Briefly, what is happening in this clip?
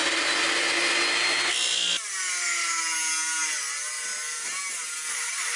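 Milwaukee abrasive chop saw cutting 2-inch square steel tubing.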